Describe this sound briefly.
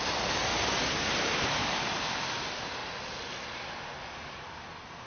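Cars driving past on a wet road.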